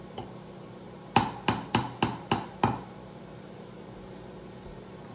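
Metal spoon tapped six times in quick succession against the rim of a small glass bowl, about three taps a second, each with a short ring.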